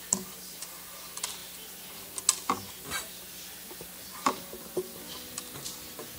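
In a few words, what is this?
guitar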